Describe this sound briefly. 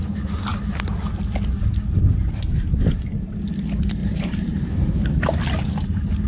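Hands splashing and sweeping water across a wet concrete ledge to rinse off fish blood: a handful of short splashes and scrapes over a steady low rumble.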